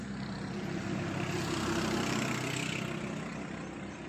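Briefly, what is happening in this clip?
An engine runs steadily.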